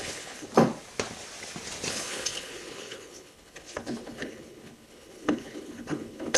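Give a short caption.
Paper towel rubbing and crinkling against plywood as it wipes around a small wooden block, with scattered light clicks and taps.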